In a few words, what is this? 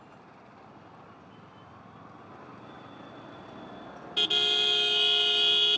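vehicle horn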